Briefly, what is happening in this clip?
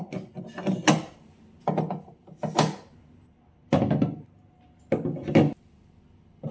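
Metal gas-stove burner caps clunking as they are set back onto the hob.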